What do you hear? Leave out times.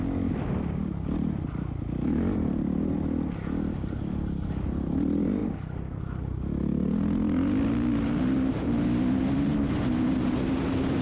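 Enduro dirt bike engine under hard throttle, its pitch rising and falling over and over as the rider accelerates and shifts.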